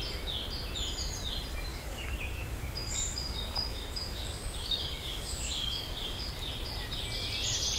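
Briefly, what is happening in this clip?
Several songbirds chirping and trilling in overlapping short phrases, over a steady low rumble.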